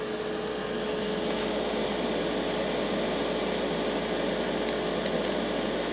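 H180 oxyhydrogen generator running with a steady, even whir, with a few faint ticks.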